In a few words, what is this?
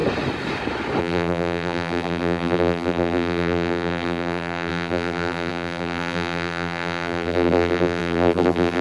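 street sweeper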